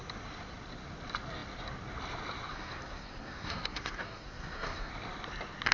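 Small boat at sea: a steady rush of wind and water, with scattered knocks and clicks, the loudest about five and a half seconds in.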